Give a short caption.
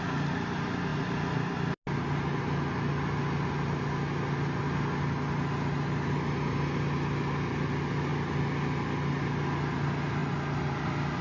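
Engine-driven hot-water pressure washer rig running steadily with a constant hum.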